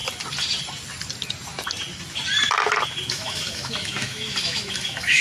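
Frogs calling from nearby floodwater: one loud short croak about two and a half seconds in and a shorter, higher call near the end, over faint steady high calling.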